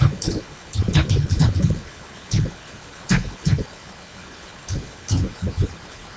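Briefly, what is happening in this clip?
Computer keyboard being typed on: short runs of faint key clicks in several bursts with pauses between them.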